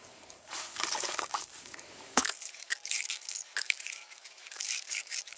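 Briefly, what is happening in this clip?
Wet cloth diapers worked by hand in a plastic bucket of water: irregular splashing and dripping as they are lifted and dunked.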